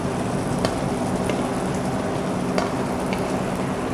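Meat and onion sauce cooking in a pan, a steady sizzle with a few faint pops.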